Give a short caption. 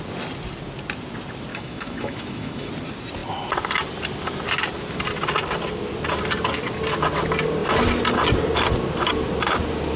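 Small clicks and taps of plastic parts and small metal screws being handled and fitted to a bird feeder's plastic mounting plate.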